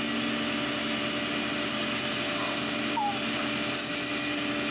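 Vehicle engine idling with a steady hum. A single short falling bird chirp comes about three seconds in.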